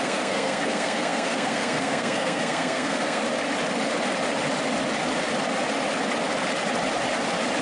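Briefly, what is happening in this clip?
Shallow rocky stream running over stones: a steady rush of water.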